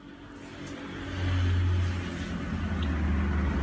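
Engine noise of a road vehicle: a low steady hum that swells up from quiet over the first second and a half, its pitch dropping slightly about halfway through.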